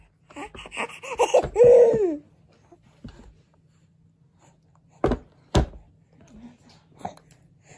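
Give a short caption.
A nine-month-old baby letting out long, loud, wavering cries.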